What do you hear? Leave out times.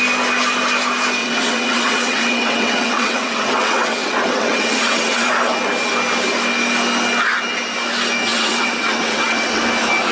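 Handheld electric air blower running steadily at full speed, blowing thick dust out of a CRT TV's chassis and circuit board.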